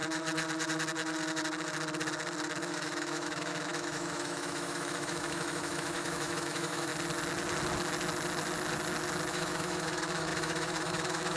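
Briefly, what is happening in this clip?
F450 quadcopter's electric motors and propellers running at a steady whining hum with a hiss of rushing air, heard from the camera on board.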